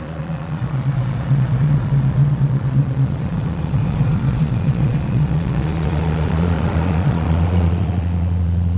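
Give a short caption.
Car engines driving off one after another: an engine rumbling and pulling away.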